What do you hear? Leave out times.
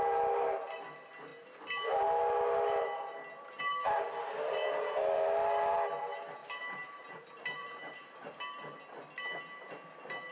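Steam locomotive CPR 2024's chime whistle sounds three blasts, the third the longest.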